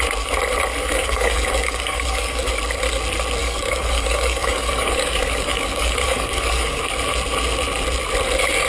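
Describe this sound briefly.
Mountain bike riding over dirt singletrack, heard through a handlebar-mounted GoPro: steady wind and riding noise on the microphone, with a few sharp knocks as the bike hits bumps.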